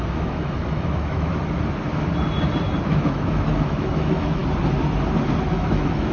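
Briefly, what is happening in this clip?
A passing train.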